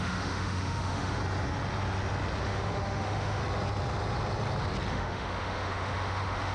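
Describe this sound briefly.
Kawasaki Ninja 300's parallel-twin engine running hard on a track lap, heard from on board under heavy wind rush on the camera microphone.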